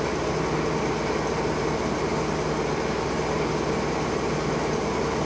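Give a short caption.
Grain auger running steadily as it unloads wheat from the bottom of a truck trailer: a constant, unchanging machine drone with a steady hum.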